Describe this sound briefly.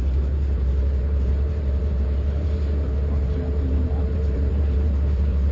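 Steady low rumble of a moving vehicle heard from inside its cabin.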